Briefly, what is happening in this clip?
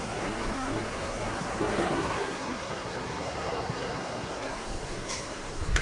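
Steady rushing noise of a commercial kitchen, with a few short clinks.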